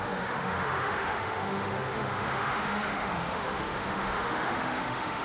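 Road traffic close by: a steady engine hum with tyre noise from passing motor vehicles, swelling slightly now and then.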